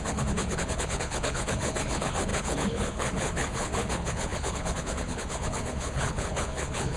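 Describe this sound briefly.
Stiff-bristled hand scrub brush scrubbing carpet pile in rapid back-and-forth strokes, the bristles rasping over the fibres.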